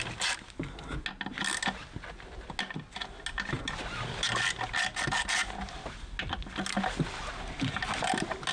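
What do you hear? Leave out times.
Hand ratchet with a Torx T30 bit clicking and rasping in short, irregular runs as the screws holding the engine control unit are turned out.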